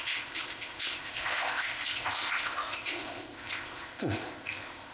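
Toothbrush scrubbing a small plastic action figure's legs in warm soapy water, irregular scratchy brushing strokes with small splashes as the hands work in the sink. One short falling tone sounds near the end.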